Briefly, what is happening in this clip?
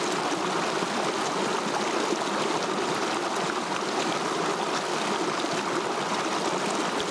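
Mountain stream flowing over boulders in small cascades: a steady, even rush of water.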